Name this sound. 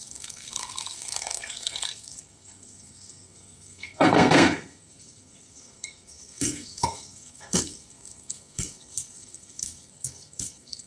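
fork and bowl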